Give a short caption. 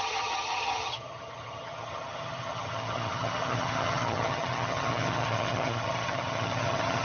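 Power tools sanding the rusted steel of a hand-forged draw knife, in a run of clips with hard cuts between them.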